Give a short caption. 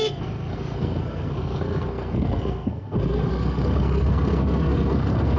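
Motorcycle engine running along the road, heard from the bike with wind on the microphone.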